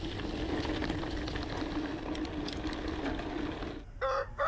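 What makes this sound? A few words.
rooster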